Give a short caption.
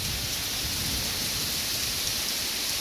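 Steady downpour of rain, an even hiss, with a few faint low rumbles coming and going.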